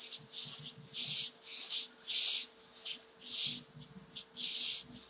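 Bare heels and legs sliding across a rubber exercise mat as the legs are swept open and shut, a rhythmic run of short swishes about twice a second.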